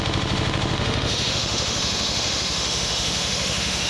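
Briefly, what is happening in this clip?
Large belt-driven circular saw sawing a sengon log into boards. The machine runs loud and steady, and a harsher, higher cutting noise comes in over it in three stretches as the blade passes through the wood.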